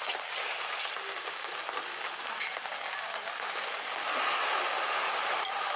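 Water drops pattering on leaves, many small ticks over a steady hiss, growing louder about four seconds in.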